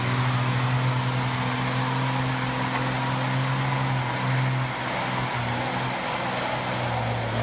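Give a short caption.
Early-1990s Dodge Ram pickup doing a burnout.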